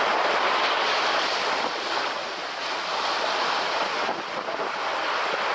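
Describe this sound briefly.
Small ocean waves lapping onto a sandy beach and washing back.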